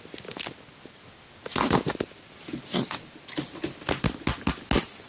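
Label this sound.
crow pecking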